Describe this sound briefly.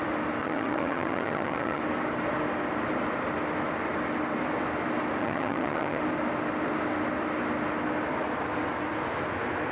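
A steady motor or engine running without change: an even hum with one constant tone underneath and no revving.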